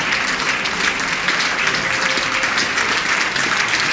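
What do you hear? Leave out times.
Large theatre audience applauding at a curtain call: dense, steady clapping that holds at an even level throughout.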